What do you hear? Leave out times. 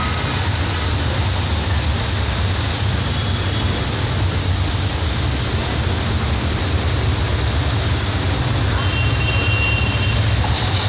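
Approaching diesel locomotive hauling a container freight train: a steady low engine drone that slowly grows louder.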